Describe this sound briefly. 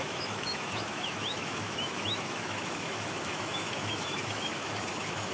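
Steady rush of running water from a small stream.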